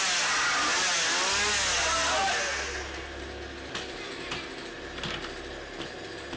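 Chainsaw engine revving loudly, its pitch rising and falling over and over, then dropping away a little under two and a half seconds in. A low steady hum with scattered clicks follows.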